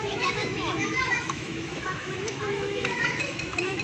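Background chatter of several young children talking at once, no single voice standing out.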